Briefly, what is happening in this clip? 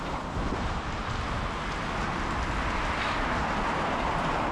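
Steady rushing noise of riding a bicycle, picked up by a helmet-mounted camera.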